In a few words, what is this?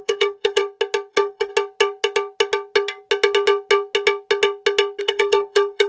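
bell sound effect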